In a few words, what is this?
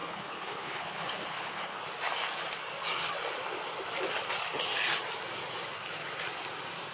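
leaf rustling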